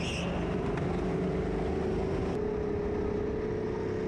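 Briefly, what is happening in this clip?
Go-kart engine running at racing speed, its pitch rising and falling with the throttle through corners.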